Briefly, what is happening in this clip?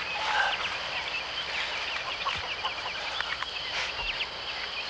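Birds chirping in many quick, short calls, one after another.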